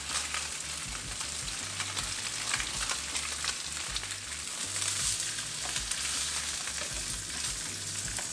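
Sesame-crusted blackfin tuna loins searing in sesame oil in a very hot frying pan: a steady sizzling hiss with small crackles.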